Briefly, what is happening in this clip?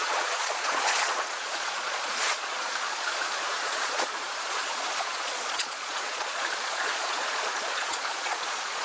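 Shallow forest stream running over a riffle, a steady rush of water.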